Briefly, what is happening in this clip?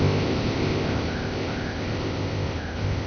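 Ocean surf breaking and washing up a sandy beach, with wind buffeting the microphone.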